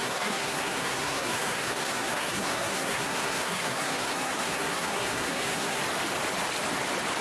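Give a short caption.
A shallow, rocky mountain stream running over stones: a steady rushing of water.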